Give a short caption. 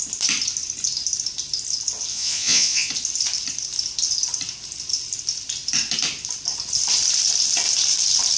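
Hot oil sizzling in a stainless steel pot as food fries and is stirred, with scattered sharp crackles of spattering oil.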